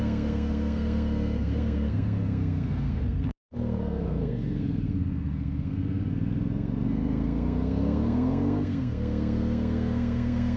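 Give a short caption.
Aprilia Dorsoduro 750's V-twin engine running under way, heard onboard, its note stepping up and down several times with the throttle.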